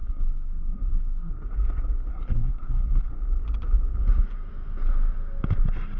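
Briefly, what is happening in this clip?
Mountain coaster sled running down its steel tube track.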